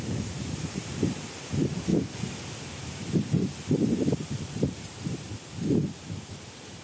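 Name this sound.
wind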